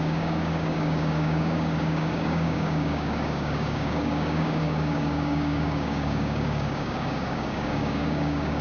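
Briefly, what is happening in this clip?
Diesel dump truck engine running steadily while its hydraulic hoist lifts the tipper body.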